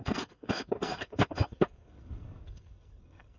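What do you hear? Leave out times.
Hands working on an MDF box: scraping, knocks and clicks as panels and tools are handled and set down, in several separate bursts, over a faint steady hum.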